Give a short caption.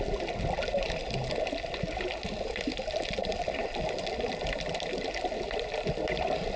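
Underwater sound picked up through a waterproof action camera's housing.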